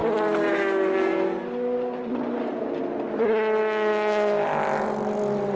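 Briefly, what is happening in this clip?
Endurance race car engines at racing speed. First, cars pass trackside, their pitch sweeping up and down through gearshifts.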